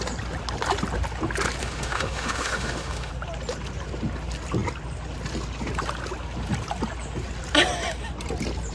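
Water sloshing and lapping with small splashes, around someone standing in shallow water. A short vocal sound about seven and a half seconds in.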